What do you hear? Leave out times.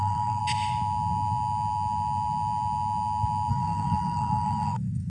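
Emergency Alert System tones: two short, high, warbling bursts.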